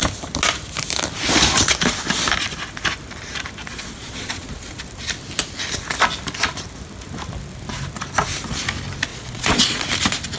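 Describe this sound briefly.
Handling a plastic CD jewel case and its paper booklet: scattered clicks and rattles of the case and disc.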